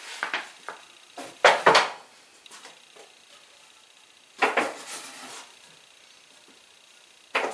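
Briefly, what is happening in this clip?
Knocks and clatter of wooden model-cart parts being handled and set down on a workbench.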